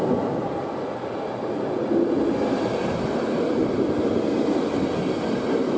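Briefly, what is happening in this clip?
An ÖBB class 4024 electric multiple unit runs along the platform.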